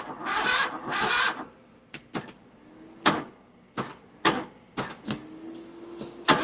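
23 hp mini skid steer engine being cranked in freezing cold without catching: three short bursts of the starter turning it over, then a run of sharp separate clicks and one more brief crank near the end.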